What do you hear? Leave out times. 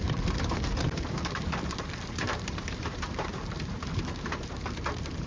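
Small hail mixed with rain pelting a car's roof and windshield: a dense, uneven patter of sharp ticks over a steady low rumble.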